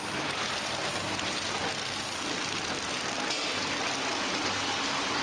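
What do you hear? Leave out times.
Horizontal flow-pack wrapping machine running: a steady, dense mechanical noise with a faint low hum beneath it.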